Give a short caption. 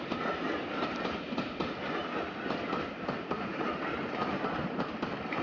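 Steam train chugging toward the listener, its exhaust beats coming in a regular rhythm and growing louder.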